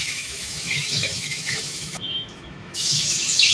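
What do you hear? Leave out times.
Food sizzling in a hot wok over a gas flame as ingredients are added and stirred.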